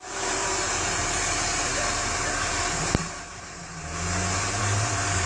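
Robot vacuum cleaner running with a steady whir, a sharp click about three seconds in, then a low hum coming and going.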